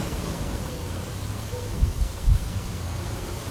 wind gusty through quiet studio full of junk wood rattle metal window frame trees hiss outside
recorded with Sony PCM-D50, Tascam DAP1 DAT with AT835 stereo mic, or Zoom H2
trees, full, outside, quiet, studio, junk, hiss, metal, window, gusty, rattle, wood